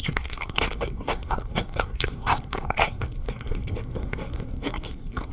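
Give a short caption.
Close-miked chewing of soy-sauce-marinated raw salmon sashimi.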